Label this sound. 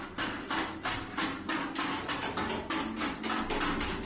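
scraper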